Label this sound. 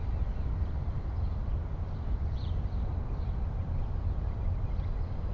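wind noise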